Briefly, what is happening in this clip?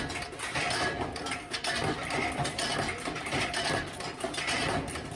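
Factory machinery running with continuous rapid clattering over a steady hum.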